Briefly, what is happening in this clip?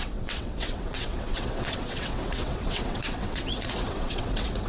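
A deck of oracle cards being shuffled by hand: a rapid, uneven run of sharp card snaps and flicks that keeps going without a break.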